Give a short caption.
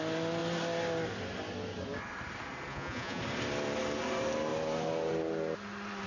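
Classic rally cars driven hard past at speed, one after another. Their engines rev up through the gears, the pitch climbing and falling back at each shift.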